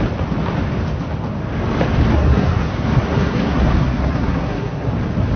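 Gusty wind buffeting the microphone, a rushing noise that swells and fades, with a few faint taps.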